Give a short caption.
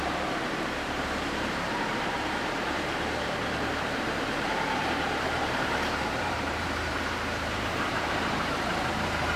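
Engine of a trackless tourist train running as the train drives along.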